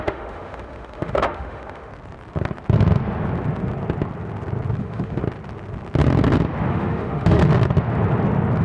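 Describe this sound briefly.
Daytime fireworks.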